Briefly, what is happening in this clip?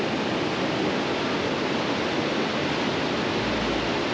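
Wapta Falls on the Kicking Horse River: a large, partly frozen waterfall pouring into a river pool, heard as a loud, steady rush of falling water.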